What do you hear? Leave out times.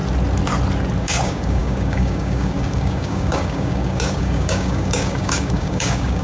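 Metal ladle stirring a simmering igado stew in a wok, with irregular clicks and knocks of the ladle against the pan over a steady sizzle from the hot stew.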